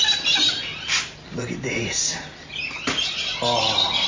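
Small birds chirping in short high calls, strongest at the start and again near the end. There are two sharp clicks, about a second in and just after three seconds.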